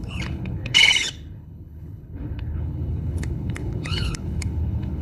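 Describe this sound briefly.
Alexandrine parakeets calling.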